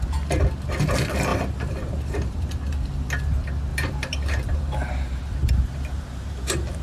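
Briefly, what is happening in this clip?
Scattered metal clicks and clanks as the steel mast of a Jack-It bike rack is handled and seated into its mount, over a steady low rumble.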